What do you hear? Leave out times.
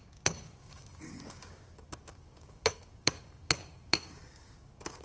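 Hammer striking a steel chisel to chip out the plaster fire insulation packed inside a safe's wall.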